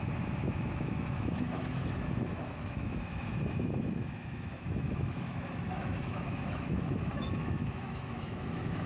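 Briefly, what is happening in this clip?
Volvo EC240BL C excavator's six-cylinder turbo diesel engine running steadily.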